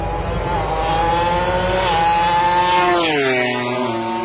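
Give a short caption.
MotoGP bikes' 1000 cc four-stroke engines running flat out.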